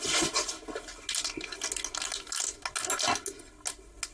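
Select Footy Stars trading cards being handled and flipped through by hand: a run of short, irregular papery slides and flicks, sparser near the end.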